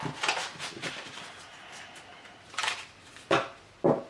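Oracle card deck handled on a tabletop: faint card rustling, then a few short sharp knocks, the two loudest about half a second apart near the end, as the split halves of the deck are knocked against the table.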